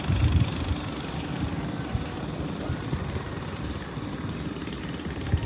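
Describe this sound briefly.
Wind buffeting the microphone outdoors.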